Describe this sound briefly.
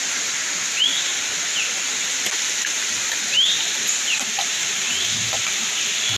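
Evening rainforest ambience: a steady high insect chorus.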